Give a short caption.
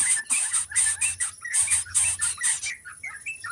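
Greater coucal nestlings begging: dense, rapid clicking and short high chirps over a steady high hiss.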